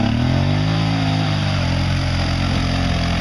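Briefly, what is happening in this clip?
Quad bike engine revving under load in deep mud.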